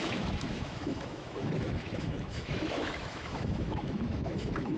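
Wind buffeting the microphone over open water, with the faint slap and rustle of water around a small fishing boat.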